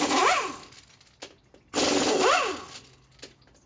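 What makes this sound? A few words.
impact gun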